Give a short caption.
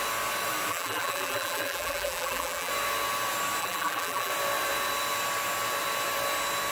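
Bissell CrossWave Pet Pro wet-dry vacuum and mop running while it is pushed across a hard floor: a steady motor whine over a rushing hiss of suction and brush roll, holding the same pitch and level throughout.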